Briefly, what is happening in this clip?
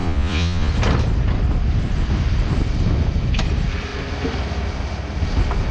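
Takeuchi TB260 mini excavator's diesel engine running steadily as it digs.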